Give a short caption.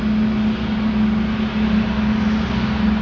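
A steady mechanical drone with one constant low hum, holding at an even level throughout.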